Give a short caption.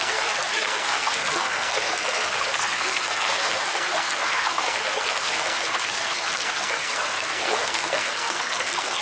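A small brook splashing steadily over a low rock ledge into a shallow pool: an even, bright rush of water with fine trickling, constant throughout.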